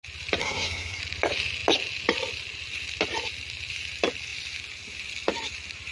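Sliced okra frying in a metal kadai with a steady sizzle, stirred with a metal spoon that clinks sharply against the pan about ten times at irregular intervals.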